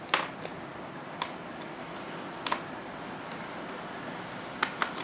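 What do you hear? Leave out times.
Sharp plastic clicks and knocks from an Acer laptop being turned over onto a table and its underside cover and parts handled.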